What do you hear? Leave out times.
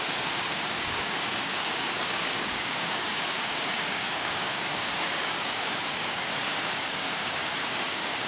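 Waterfall's white water cascading down rock, a steady, even rush.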